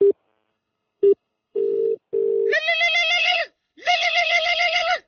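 Telephone call tones: two short beeps, then one double ring of a low-pitched phone ringback tone. Then the called mobile phone rings with two long warbling ringtone notes.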